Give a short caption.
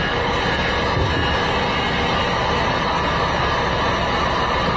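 Heat gun running steadily, a constant loud rush of blown air, as it warms wet epoxy paint on a tumbler so the paint flows.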